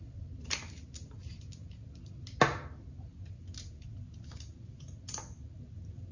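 Light clicks and taps of makeup items being handled, with one sharper click about two and a half seconds in, over a steady low room hum.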